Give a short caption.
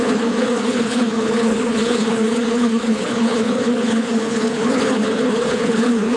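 Bees buzzing steadily, a continuous low hum whose pitch wavers slightly.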